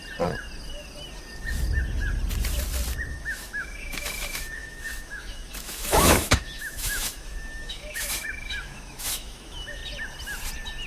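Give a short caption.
Grassland ambience: small birds chirping in short runs of quick notes over a steady insect-like trill.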